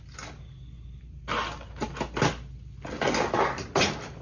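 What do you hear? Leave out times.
Small steel springs and gun parts handled on a workbench: scattered light clicks and rustles.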